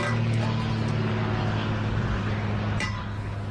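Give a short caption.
Vehicle engine running, a steady low rumble.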